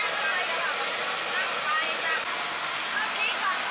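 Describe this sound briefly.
Chicken pieces deep-frying in a large wok of hot oil.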